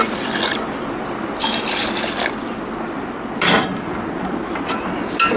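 Water pouring from a glass into a steel pot of soaked basmati rice, filling it. There is a sharp knock about three seconds in, and a slotted spoon stirs through the watery rice near the end.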